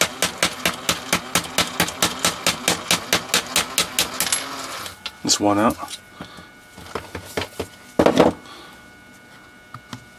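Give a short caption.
Hammer tapping a punch to drive out the dowel pins from a cordless screwdriver's housing: sharp metal clinks, first single strikes and a slow run.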